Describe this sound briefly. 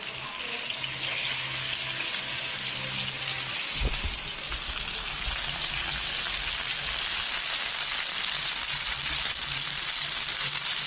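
Bonito fillets sizzling in hot oil in a skillet. The sizzle grows louder as more fillets go into the pan.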